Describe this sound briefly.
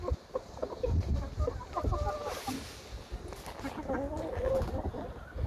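Flock of chickens clucking in short, soft calls while pecking at feed.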